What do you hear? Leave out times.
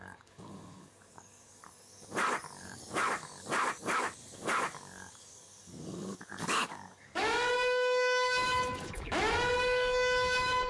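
About seven short, sharp animal barks and growls come first, played loud as a deterrent sound.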